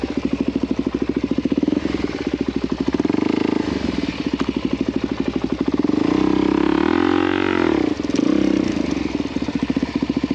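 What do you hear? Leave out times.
Motorcycle engine running while being ridden. Its pitch climbs and drops again and again as it revs up and backs off.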